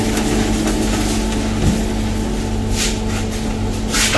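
Steady low electrical hum from kitchen machinery, with a couple of faint clicks about three and four seconds in.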